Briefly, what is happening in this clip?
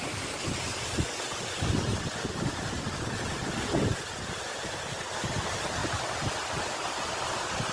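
Small waterfall splashing down a rocky stream bed, a steady rushing of water, with a few low bumps on the microphone.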